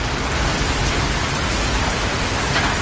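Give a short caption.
Steady rain.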